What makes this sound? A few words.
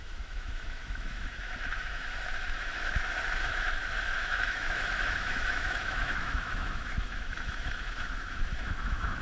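skis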